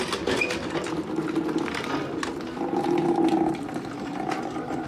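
Water being poured from one steel bowl into another and splashing, with clinks of the metal bowls.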